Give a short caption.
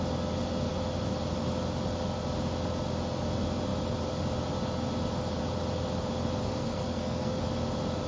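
Light airplane's engine and propeller droning steadily in a climb, with a constant low hum and a steady mid-pitched tone.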